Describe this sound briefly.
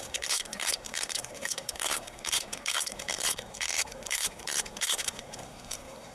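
Small hammer tapping nails into the wooden slats on the underside of a trunk.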